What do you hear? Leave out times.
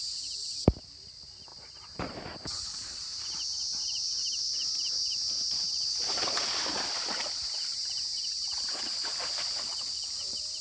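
Insects droning steadily at a high pitch, with fainter chirping beneath.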